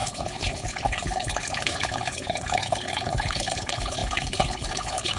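Engine coolant draining from an opened radiator drain plug in a thin stream, splashing steadily into a plastic bucket.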